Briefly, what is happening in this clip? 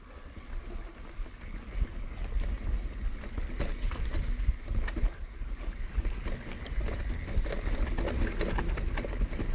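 Pivot Switchblade enduro mountain bike ridden fast down a dirt singletrack: tyre rumble over the ground with frequent clicks and rattles from the bike, under heavy wind buffeting on the camera's microphone.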